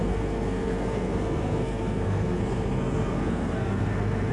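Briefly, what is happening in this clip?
Interior of a historic Konstal tram running.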